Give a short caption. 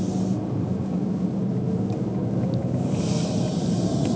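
Road noise of a car being driven: a steady low drone of tyres and engine.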